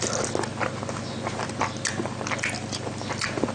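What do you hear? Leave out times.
Close-miked eating by hand: a person chewing mouthfuls of chicken curry and basmati rice, with many short sharp clicks and smacks throughout, over a steady low hum.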